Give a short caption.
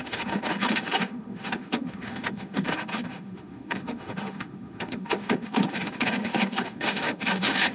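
Power-supply cables and their plastic connectors being handled and routed inside a PC case: irregular clicks, taps and rustles, with a couple of sharper knocks, over a low steady hum.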